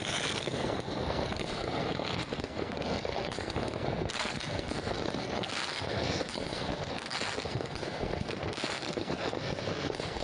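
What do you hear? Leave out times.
Dense New Year's Eve fireworks: many rockets and firecrackers bursting and crackling without pause, one bang overlapping the next.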